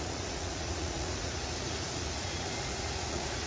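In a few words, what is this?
machinery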